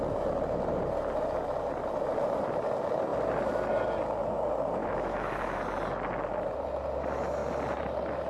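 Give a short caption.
Skateboard wheels rolling steadily over asphalt, a continuous gritty rumble.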